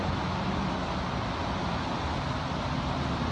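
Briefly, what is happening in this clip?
Steady vehicle noise: a low engine hum under constant rushing noise, with no marked change.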